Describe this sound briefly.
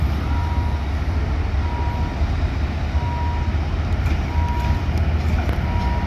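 HAS-class diesel shunting locomotive running with a steady low engine rumble as it moves a KiHa 183 series railcar, with wheels clicking over the rails.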